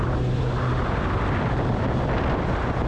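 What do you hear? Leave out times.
Motorcycle engine running at a steady road speed with wind buffeting the microphone, the wind noise swelling and easing several times.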